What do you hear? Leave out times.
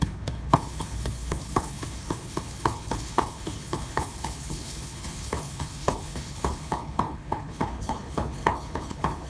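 Knife chopping red chillies on a wooden cutting board.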